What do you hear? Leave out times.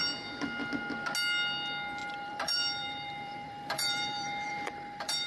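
Level-crossing warning bell sounding from the horn loudspeaker on the barrier mast.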